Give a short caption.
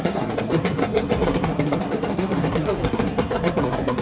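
Cobra's Curse spinning roller coaster car running along its track, heard from on board: a dense, fast, steady rattle over a low hum.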